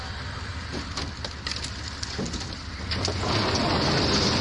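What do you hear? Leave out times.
A truckload of firewood sliding and tumbling out of a pickup bed onto the ground in a long, rattling clatter of logs, with the truck's engine idling underneath.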